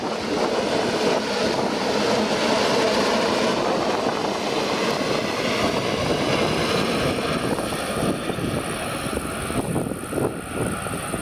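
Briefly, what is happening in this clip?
Narrow-gauge Rhaetian Railway push-pull train of coaches passing close by, pushed by a Ge 4/4 II electric locomotive: a steady loud rumble of wheels on rails, with a high whine gliding lower in pitch.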